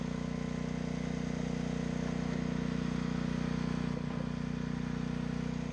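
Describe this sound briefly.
Dayton portable generator's engine running steadily at a constant speed, burning off the last of the old gasoline in its nearly empty tank.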